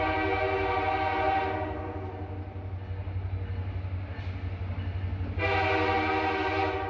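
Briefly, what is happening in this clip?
Multi-note air horn of a CN EMD SD70M-2 diesel freight locomotive sounding for a grade crossing.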